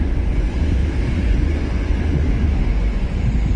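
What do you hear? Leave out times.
LNER InterCity 225 train (electric Class 91 with Mk4 coaches) running slowly over curved station pointwork, its wheels giving a steady low rumble.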